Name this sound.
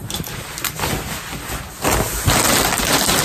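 plastic bag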